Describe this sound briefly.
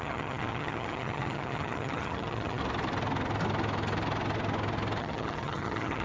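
Mobile crane's diesel engine running steadily.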